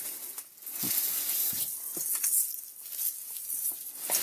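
Rustling and crinkling of a plastic carrier bag, cardboard and artificial tree branches being handled in a box of Christmas decorations, with a few soft knocks.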